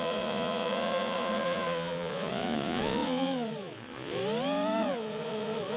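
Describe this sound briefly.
Quadcopter's electric motors and propellers whining, the pitch swinging up and down with throttle.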